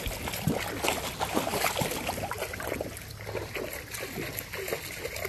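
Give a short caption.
Shallow creek water splashing and sloshing as a dog wades through it, a dense run of irregular splashes.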